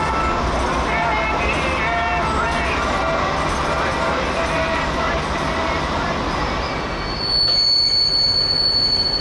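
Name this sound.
train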